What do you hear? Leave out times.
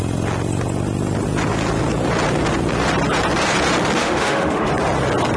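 Motorcycle engine running steadily at road speed, with wind buffeting the microphone.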